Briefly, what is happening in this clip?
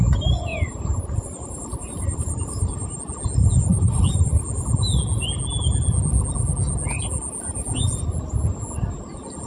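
Birds chirping now and then.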